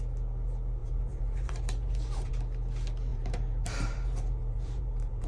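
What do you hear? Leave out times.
Scattered light clicks and taps from hands handling a card and touching a laptop on a desk, over a steady low hum.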